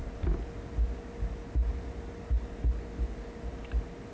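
Handling noise: irregular dull low thumps, about a dozen, as the recording device and the surface it sits on are bumped and handled, over a faint steady hum.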